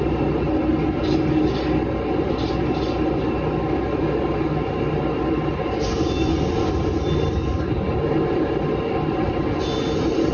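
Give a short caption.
KiHa 11 diesel railcar running.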